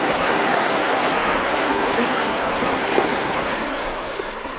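A shallow creek running over rocks: a steady rush of water that grows fainter over the last second or two.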